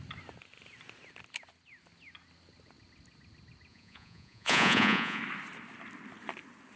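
A single shotgun blast fired at a wild turkey about four and a half seconds in, very loud, with a long echo that fades over about a second. Faint bird chirps come before it.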